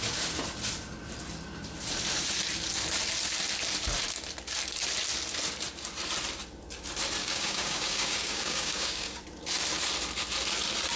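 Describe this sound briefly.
Plastic bag of frozen mixed vegetables crinkling as it is shaken out over a glass baking dish, with frozen pieces dropping into the dish. The rustling comes in several spells with short pauses.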